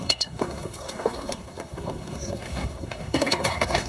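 Scattered metallic clinks, knocks and rattles from an old steam locomotive's iron parts as it is dragged out of the ground, with a brief ringing clink near the start and a denser run of knocks about three and a half seconds in.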